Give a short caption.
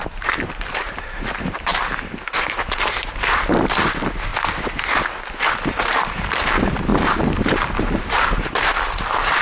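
Footsteps on a rocky gravel path with patches of snow, a steady run of short, uneven crunching steps.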